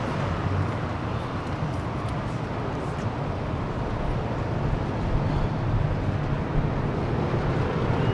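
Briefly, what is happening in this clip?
Steady street traffic noise from passing cars, an even wash of road sound with no single event standing out.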